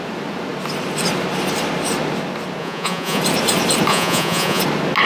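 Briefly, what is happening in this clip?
Paintbrush scraping and dabbing in a well of a plastic paint palette as the paint is mixed, with a faint scratchy rubbing.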